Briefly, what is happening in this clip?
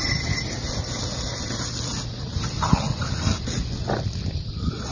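Garden hose spray nozzle spraying water onto a bicycle's frame and wheel.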